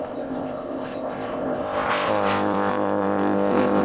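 Super Chipmunk aerobatic plane's piston engine and propeller droning in flight overhead, its pitch sagging slightly. It grows louder with a rush of propeller noise about two seconds in.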